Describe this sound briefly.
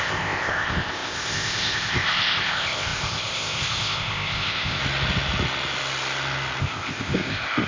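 New Holland 3630 tractor's three-cylinder diesel engine with an aftermarket turbocharger, working under load as it pulls a tillage implement. A steady high whine sits over the engine note.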